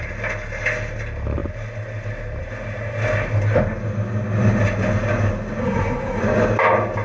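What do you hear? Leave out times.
Mack LEU front-loader garbage truck running, heard from inside its steel hopper, with loose recyclables rattling and scraping as the load shifts.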